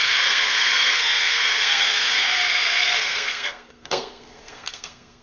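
Small Bosch cordless power screwdriver running as it drives a screw, its whine wavering in pitch as the load changes, for about three and a half seconds before stopping. A single sharp click follows about half a second later, with a few faint ticks after.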